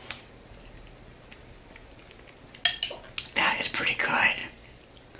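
Eating a mouthful of stew: two light clicks of a metal spoon as the spoonful goes in, then chewing and wet mouth sounds, with a muffled, mouth-full voice sound in the second half.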